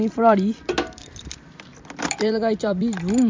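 A bunch of motorcycle keys jangling and clinking in a hand, in short bursts of sharp metallic clicks, with a person's voice over it.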